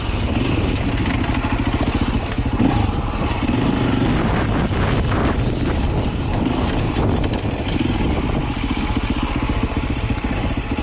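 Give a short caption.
Beta RR 450 enduro dirt bike's single-cylinder four-stroke engine running while riding, its pitch rising and falling with the throttle.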